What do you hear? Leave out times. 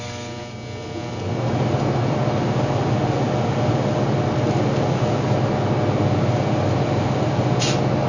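TIG welding arc on a silicone bronze puddle, at about 86 amps.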